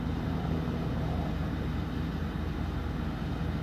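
Distant airplane engine, a steady low drone.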